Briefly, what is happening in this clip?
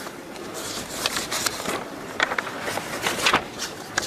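Sheets of paper rustling and crackling as they are handled and turned over close to a desk microphone, in irregular bursts.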